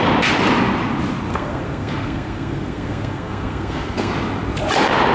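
Tennis racket striking the ball on a serve, a sharp crack that rings on in the echo of a large indoor tennis hall, with a fainter knock about half a second later. Another loud racket hit comes about four and a half seconds in, followed by a smaller knock.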